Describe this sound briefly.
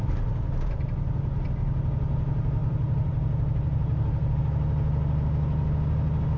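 Semi truck's diesel engine and road noise droning steadily inside the cab while cruising at highway speed, with a couple of faint clicks.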